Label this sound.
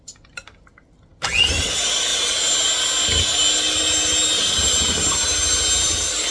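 hand mixer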